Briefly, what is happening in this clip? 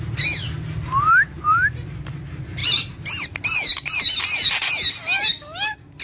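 Indian ringneck parrot giving a few short rising whistles.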